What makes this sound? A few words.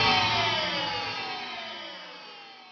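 music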